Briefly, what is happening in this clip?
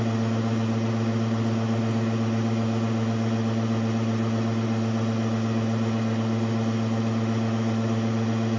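Hematocrit centrifuge, rewired with a new thyristor speed control, spinning at speed with a steady hum.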